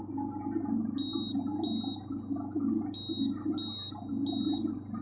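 Electric horn on a mock car-wiring board sounding continuously from its horn switch: a buzzy tone that starts at once and stops near the end. Five short high beeps come over it, and a low steady hum of the running motor and alternator lies underneath.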